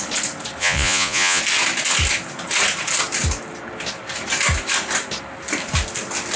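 Clear plastic garment bag crinkling and rustling in bursts as it is handled and cut open with scissors. Under it, a soft low thump recurs at an even beat a little over a second apart.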